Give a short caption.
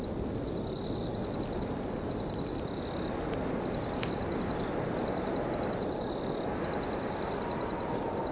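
Steady wind blowing with a faint whistle that slowly rises and falls in pitch, and a campfire crackling with occasional small pops.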